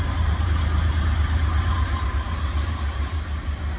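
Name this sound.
diesel locomotive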